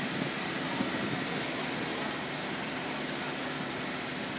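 Boat engine running with a steady hum under a broad rush of wind and water.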